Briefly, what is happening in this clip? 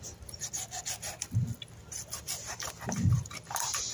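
Knife sawing and scraping through a tilapia's scales, skin and small bones as the fillet is cut away on a plastic cutting board: a rapid run of short scrapes and clicks.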